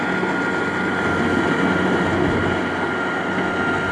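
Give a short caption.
Kubota DC-70 rice combine harvester running as it cuts and threshes rice, a steady machine drone.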